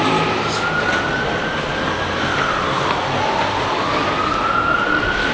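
Emergency vehicle siren wailing in one slow sweep. It rises, falls to a low point about three seconds in, then rises again, over the steady noise of a city street.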